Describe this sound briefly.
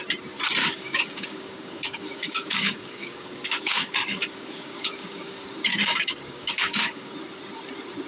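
JCB 3DX backhoe loader digging: its diesel engine runs steadily while the backhoe arm and bucket give an irregular series of sharp metallic clanks and knocks as they work the soil.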